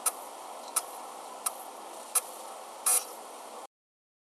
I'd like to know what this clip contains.
Sound effects > Objects / House appliances
A computer hard disk drive failing. It makes clicking, grinding, and whirring sounds. Recorded in 2010. I do not recall what microphone or recorder I used.
computer, whirring, mechanical, hard-drive, motor, hardware